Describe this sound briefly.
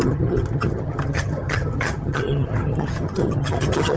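Scattered light clicks and taps of metal parts being handled: a bolt and nut fitted through the hinge bracket of a square steel tube resting on a plywood board.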